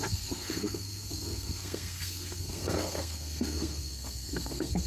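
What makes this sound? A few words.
cattle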